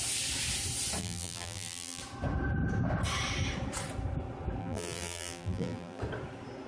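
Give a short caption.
Automatic conveyor tray-sealing machine cycling.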